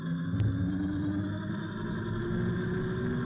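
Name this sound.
electric tractor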